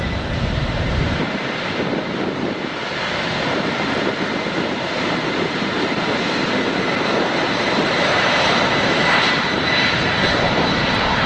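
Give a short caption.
The four Pratt & Whitney PW4062A turbofans of a Boeing 747-400 freighter spooling up to takeoff power.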